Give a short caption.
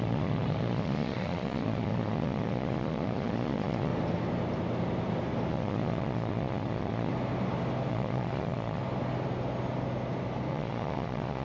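Scania P410 truck's diesel engine running steadily on the move, with tyre and road noise.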